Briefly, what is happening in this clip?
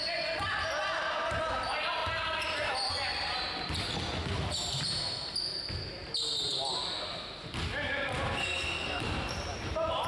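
A basketball being dribbled on a hardwood sports-hall floor during a game, with sneakers squeaking briefly and often on the court. Players' voices echo in the hall.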